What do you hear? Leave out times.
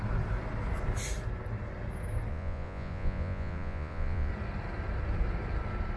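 Steady low rumble of urban outdoor background noise.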